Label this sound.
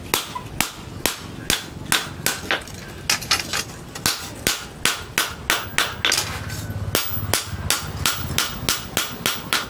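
forging hammer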